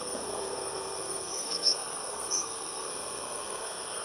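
Steady high-pitched drone of cicadas in tropical forest, with a few short high chirps of small birds about two seconds in.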